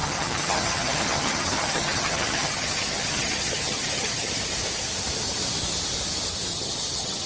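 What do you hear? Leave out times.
Shallow, rocky mountain stream rushing and splashing over stones and a small cascade between boulders.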